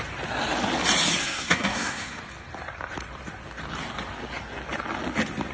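Ice hockey play at rink level: a steady scraping hiss of skates on the ice, with a louder rush of ice spray about half a second in and several sharp knocks of sticks and puck.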